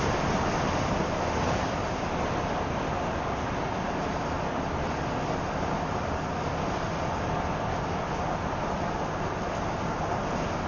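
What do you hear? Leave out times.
Steady road noise inside a car's cabin at freeway speed: the tyres hissing on wet pavement.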